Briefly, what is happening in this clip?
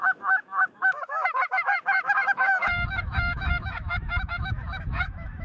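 A large flock of snow geese calling continuously overhead, a dense chorus of high honks and yelps.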